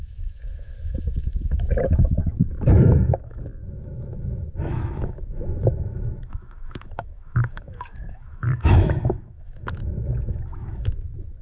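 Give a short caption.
Underwater noise heard through a submerged camera: a continuous low rumble of moving water.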